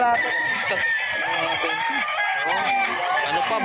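A rooster crowing: one long, drawn-out crow, with people talking around it.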